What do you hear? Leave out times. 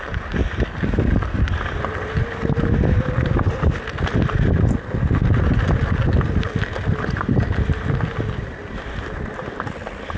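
Mountain bike riding over a dirt trail: wind buffeting the microphone over the rumble and rattle of the tyres and bike on rough ground.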